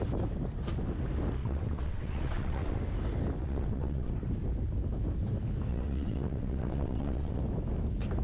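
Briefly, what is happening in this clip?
Strong wind buffeting the microphone over a rough sea, with waves breaking and slapping against a small boat's hull.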